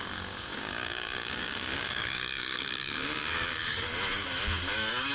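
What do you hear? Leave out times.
Onboard sound of a 2007 Suzuki RM250's single-cylinder two-stroke engine being ridden hard, revving up and down through the gears again and again, with the pitch rising repeatedly as it accelerates out of the turns. Scattered thumps come from the bike hitting bumps in the track.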